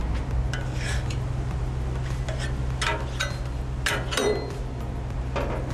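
Metal spatula scraping and tapping across a Blackstone griddle's steel top as it spreads canola oil, a series of short scrapes, over a steady low hum.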